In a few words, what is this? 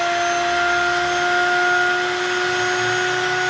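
electric motor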